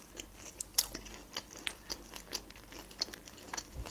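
Close-miked chewing of a McDonald's chicken nugget: irregular short crunches and wet mouth clicks.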